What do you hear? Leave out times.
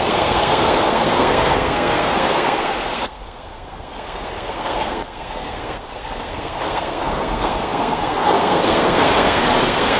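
Ocean surf rushing onto the beach in two swells.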